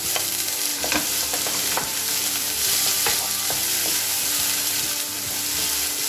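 Chopped onions, ginger-garlic and green chillies frying in butter in a nonstick pan, with a steady sizzle, while a wooden spatula stirs them with frequent short scrapes and taps against the pan.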